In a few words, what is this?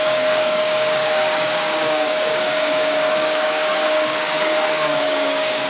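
vacuum cleaner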